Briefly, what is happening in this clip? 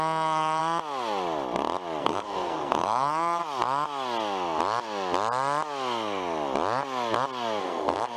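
Vintage McCulloch two-stroke chainsaw revved up and down over and over while limbing a log, cutting off the branch stubs one after another.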